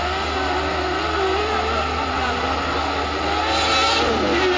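Autocross race car engines revving on a dirt circuit, the pitch rising and falling as the cars accelerate and lift through the turns. A louder rush of noise comes about four seconds in, over a steady low hum.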